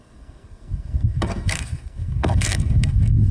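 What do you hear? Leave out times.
Hatchet chopping dry wood into kindling on a log.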